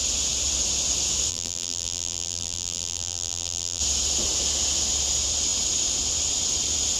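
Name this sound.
insects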